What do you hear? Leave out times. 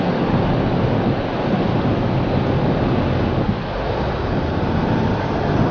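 Steady road traffic noise from the street below, with wind on the microphone.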